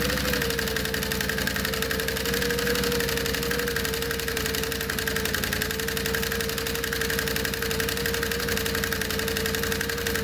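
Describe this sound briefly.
2012 Can-Am Outlander 500 XT's Rotax V-twin engine starting and running in neutral with the CVT cover off, the open primary and secondary clutches and drive belt spinning.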